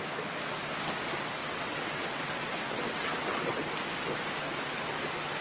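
Steady rush of stream water flowing through a rocky riverbed.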